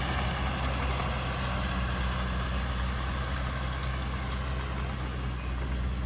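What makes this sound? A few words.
diesel engine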